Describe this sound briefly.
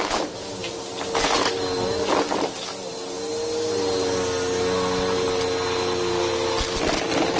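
Upright vacuum cleaner running with a steady motor hum while it sucks up loose debris from carpet.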